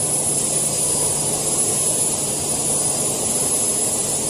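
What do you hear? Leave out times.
Small JetCat PHT2 model-helicopter turbine running steadily, a constant high-pitched whine over a rushing noise.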